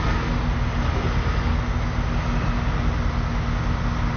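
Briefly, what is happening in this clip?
Dump truck's diesel engine running steadily, heard from inside the cab.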